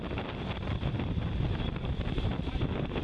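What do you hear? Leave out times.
Wind buffeting the microphone over the rush and splash of water along the hull of a sailing yacht heeled over under sail. A steady, rough noise with no breaks.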